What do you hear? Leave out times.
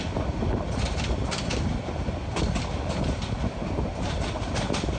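Passenger train running, heard from aboard at an open window: a steady low rumble of wheels on the track with a clickety-clack of sharp clicks as the wheels pass over rail joints.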